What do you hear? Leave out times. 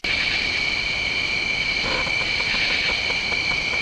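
Night insect chorus: many insects singing at once as a steady, shrill, continuous trilling at a few high pitches.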